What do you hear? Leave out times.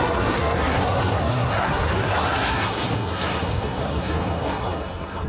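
Jet engines of a Delta Boeing 757 passing close overhead on final approach with its landing gear down.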